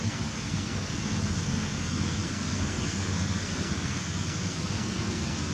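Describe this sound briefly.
Steady rushing background noise with a faint low hum underneath; no calls from the monkey.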